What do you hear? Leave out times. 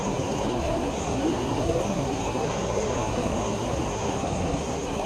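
Ocean surf breaking and washing on a beach, a steady, unbroken rush of noise. Three short runs of quick high chirps cut through it.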